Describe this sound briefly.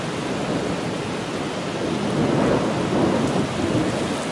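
Heavy rain pouring down steadily, with thunder rumbling.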